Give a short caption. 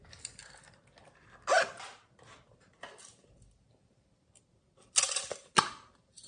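Hands handling slime-making supplies: a string of short crackling rustles and clicks from a zipper being opened on a plastic pouch, plastic containers being handled, and sequins and glitter being shaken out.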